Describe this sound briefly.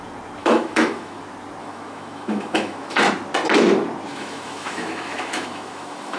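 Wooden knocks and bumps from the top lid of an upright piano being lifted open and handled.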